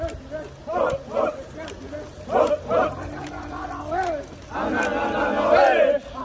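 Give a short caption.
A group of men chanting and shouting a military running cadence together as they jog.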